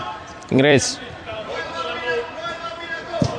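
A football being kicked and bouncing on artificial turf in a large, echoing indoor football hall, with one sharp kick near the end, under the faint calls of players.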